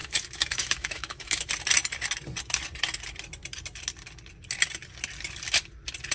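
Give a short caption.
Magic Square MS-02 Light of Peace transforming robot figure being transformed by hand: its plastic parts click, snap and rattle in quick, irregular bursts as joints are rotated and panels are folded into place.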